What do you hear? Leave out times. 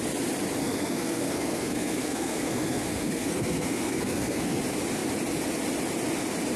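Swollen mountain river in spate after heavy rain, its muddy water rushing over a stony bed with a steady, unbroken sound.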